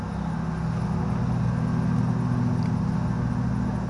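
Steady low drone of road traffic.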